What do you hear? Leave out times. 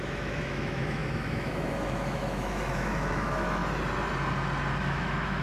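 Electric motor and propeller of a Freewing Moray-clone Depron RC plane flying past.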